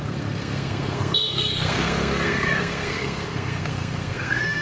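A motor engine running steadily throughout, with a brief high squeak just over a second in, a short arched high call about halfway, and a longer high call starting near the end.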